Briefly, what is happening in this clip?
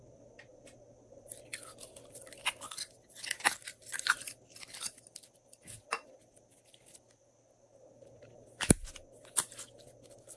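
Glossy slime being squeezed, poked and stretched by hand, giving clusters of sticky crackling and popping clicks with quiet pauses between.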